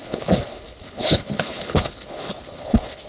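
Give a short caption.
Boot footsteps crunching through crusted, icy snow.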